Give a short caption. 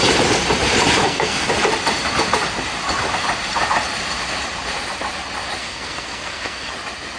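Container freight train's wagon wheels clattering over the rail joints as the last wagons and brake van go by. The sound fades steadily as the train draws away.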